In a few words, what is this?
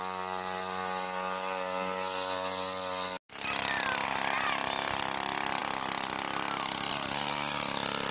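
small engine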